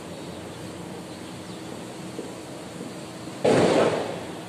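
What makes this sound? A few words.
bang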